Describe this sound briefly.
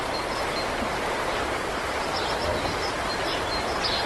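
Rural outdoor ambience: a steady background hiss with small songbirds chirping over and over in short quick phrases.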